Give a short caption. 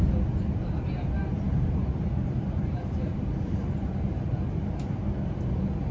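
Cabin of an electric passenger train running at speed: a steady low rumble of wheels on rail.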